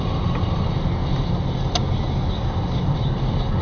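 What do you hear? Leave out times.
Steady low rumble of a car driving on a snow-covered road, picked up by a dashcam inside the cabin.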